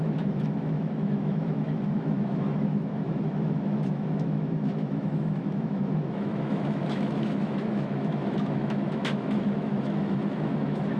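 Steady cabin drone of a jet airliner in cruise: engine and airflow noise, strongest low down. A few light clicks come in the second half.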